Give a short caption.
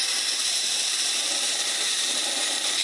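Band saw running steadily while its blade cuts through a block of hardwood: a continuous, loud, high-pitched running noise that shifts slightly in tone as the wood is pushed through.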